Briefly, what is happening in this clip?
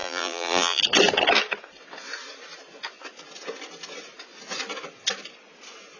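A raccoon knocking over a Nest camera: scratching and rustling against the camera.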